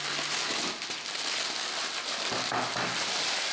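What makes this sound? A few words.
plastic bag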